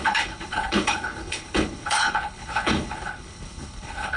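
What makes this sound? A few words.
shower head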